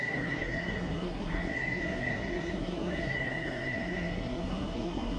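Steady rumble of a metro train approaching through the tunnel, heard on an underground platform, with a high steady whine that comes and goes three times, each lasting about a second.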